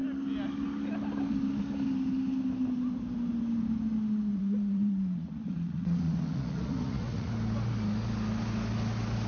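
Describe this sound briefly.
Lamborghini engine droning steadily at a light cruise, heard from the car itself.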